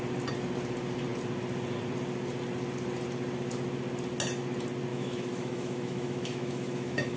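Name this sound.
cutlery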